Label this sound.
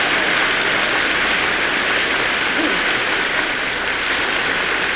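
audience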